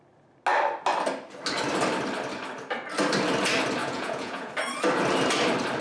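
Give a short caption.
Pull-starting the Chinese Honda-clone engine on a walk-behind leaf blower.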